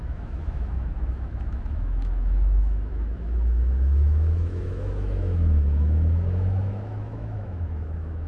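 Street traffic: a motor vehicle passing close by, its low engine rumble loudest in the middle and fading near the end.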